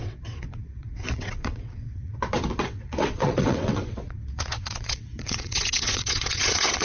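Scattered clicks and taps of packaging being handled, then, about six seconds in, a dense crinkling and tearing as a trading card pack wrapper is torn open.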